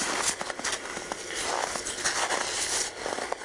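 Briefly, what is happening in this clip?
Irregular crunching and crackling of someone moving through snowy brush: footsteps in snow with twigs brushing and snapping against clothing.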